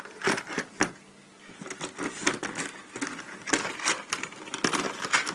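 Irregular clicks, taps and knocks as metal bars are slid through the clamps on plastic channel letters and the letters are shifted about on a tabletop.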